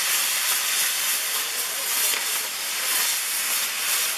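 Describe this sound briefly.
Firework wheel's fountain drivers spraying sparks with a loud, steady hiss, with a few faint crackles.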